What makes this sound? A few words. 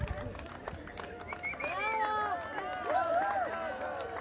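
voices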